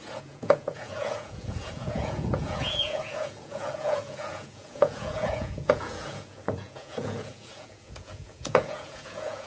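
A wooden spoon stirring and scraping a thick butter-and-flour roux around a frying pan, with several sharp knocks of the spoon against the pan and a faint sizzle of the hot butter underneath.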